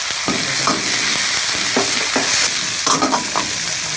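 Minced pork, garlic and chillies sizzling in hot lard in an iron wok while a metal ladle stirs them, scraping and clinking against the wok; a quick run of clinks comes about three seconds in.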